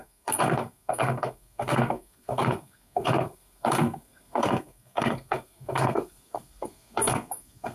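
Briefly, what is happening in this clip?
Hand screwdriver driving a screw through a caster's metal mounting plate into a polyethylene cart shelf.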